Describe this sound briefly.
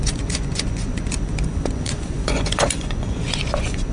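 Scattered sharp clicks and short scrapes of hand work on DIN-rail screw terminal blocks, as a wire stripper and a small screwdriver strip wires, fit them and tighten the terminal screws.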